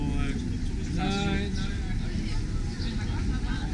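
Street ambience: a steady low rumble of road traffic, with two brief snatches of nearby voices, the louder one about a second in.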